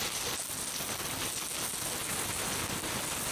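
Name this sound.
rustling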